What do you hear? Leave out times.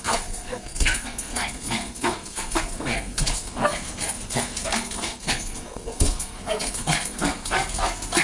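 Pomeranian yipping and barking rapidly over and over.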